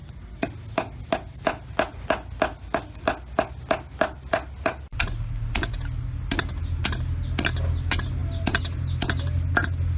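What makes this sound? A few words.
knife chopping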